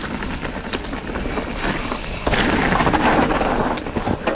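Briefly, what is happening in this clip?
Mountain bike riding down a dirt woodland trail, heard from a camera on the rider: a heavy rumble of wind on the microphone and tyres rolling over leaves and dirt, with scattered knocks and rattles from bumps in the trail.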